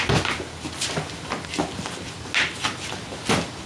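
Boxing gloves landing during sparring: several sharp thumps spread out over a few seconds, the strongest just after the start.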